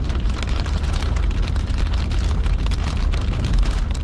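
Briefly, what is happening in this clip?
Heavy rain pelting a car's windshield and roof in a thunderstorm core, a dense steady patter full of sharp individual drop strikes, over a steady low rumble.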